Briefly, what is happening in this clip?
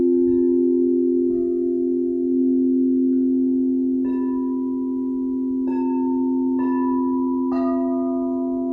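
Frosted quartz crystal singing bowls ringing in long, overlapping sustained tones with a slow, wavering beat. New strikes add higher ringing tones now and then.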